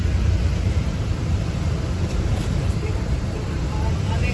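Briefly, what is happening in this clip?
Coach bus driving on a highway, heard from inside the passenger cabin: a steady low rumble of engine and road noise.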